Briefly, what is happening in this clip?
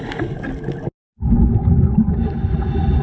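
Muffled underwater sound heard through a dive camera's housing: a steady low rumble of water with faint scattered crackles.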